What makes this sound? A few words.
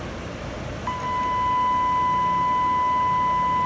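test tone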